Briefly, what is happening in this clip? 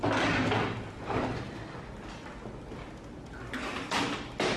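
A series of irregular knocks and thuds, about nine in all.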